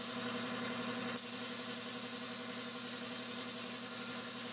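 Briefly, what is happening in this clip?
Air compressor motor running with a steady hum.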